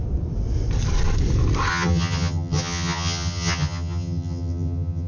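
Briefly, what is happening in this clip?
Low wind rumble on a phone microphone with footsteps.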